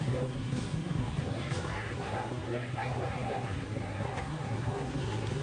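Street market ambience: several people talking in the background over a steady low hum of motor traffic, with a few sharp clicks.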